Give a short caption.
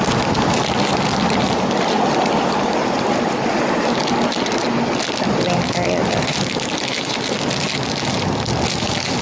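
Plastic packaging crinkling and rustling in the hands as small toys are handled.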